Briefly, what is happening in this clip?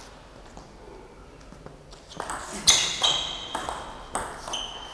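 Table tennis ball hitting rubber paddles and bouncing on the table: a few scattered clicks.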